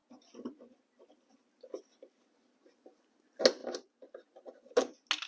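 Old plastic fender-liner push clip being pried out with a pick tool and small flathead: small clicks and rustling, then two sharp snaps about 3.3 and 5 seconds in, the second followed by a short scrape. The snaps are the brittle clip giving way as its tabs bust out.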